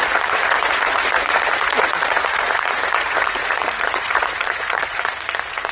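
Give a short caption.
Crowd applauding.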